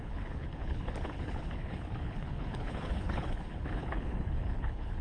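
Wind buffeting the microphone of a helmet-mounted GoPro Hero 3 as a downhill mountain bike runs fast over a rough dirt trail: a steady deep rumble with scattered knocks and rattles as the bike hits bumps.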